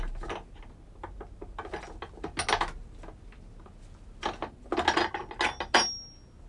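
Hard plastic office-chair parts clicking, scraping and rattling as the corrugated cover over a Mainstays chair's gas cylinder is forced and snapped into place, in irregular bursts. A brief high squeak comes a little after five and a half seconds in.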